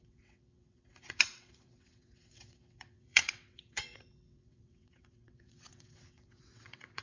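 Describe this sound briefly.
Small clicks and taps of a plastic cover and chrome metal parts being handled and fitted onto a Recaro seat hinge.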